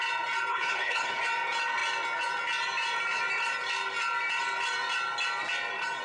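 Festival bells (kane) struck rapidly and without a break, a continuous clanging with a sustained ringing tone, over the rush of handheld tube fireworks spraying sparks.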